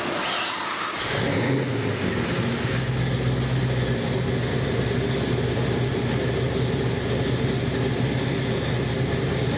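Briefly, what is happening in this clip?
A carbureted Ford 347 cubic-inch small-block stroker V8 running on an engine dyno. It idles steadily at about a thousand rpm.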